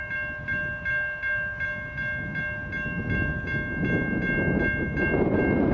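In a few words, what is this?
train horn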